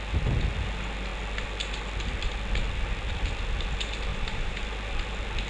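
Slow typing on a computer keyboard, a few scattered faint key clicks, over a steady low electrical hum.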